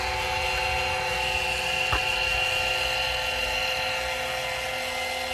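Small 12-volt Ultimate Speed oil extractor pump running steadily, sucking engine oil up through the dipstick tube. Its even tone is the sign that it is picking up oil well. A faint click about one and a half seconds in.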